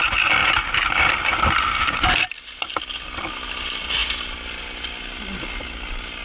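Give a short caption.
Dry dead fan-palm fronds and trunk fibre crackling and scraping as a climber pushes through the frond skirt, with sharp snaps now and then.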